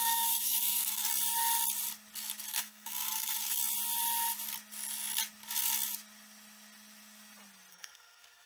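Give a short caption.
Round cutter scraping the inside of a piece spinning on a Grizzly wood lathe.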